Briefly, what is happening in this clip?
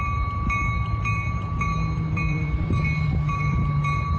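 Commuter train horn blowing at a grade crossing.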